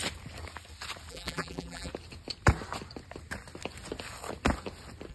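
Irregular light clicks and knocks, with two sharper, louder knocks about two and four seconds in.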